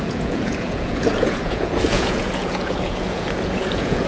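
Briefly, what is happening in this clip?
Small sea waves washing and sloshing among concrete breakwater blocks, with some wind on the microphone.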